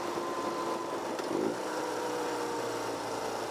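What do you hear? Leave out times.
Car engine and road noise heard from inside a moving car's cabin. The engine's pitch slides and shifts a few times as the car drives on.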